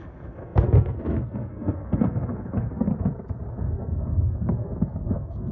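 Thunder: a sudden loud crack just under a second in, then a long, crackling rumble.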